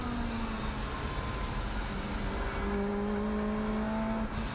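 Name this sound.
car engine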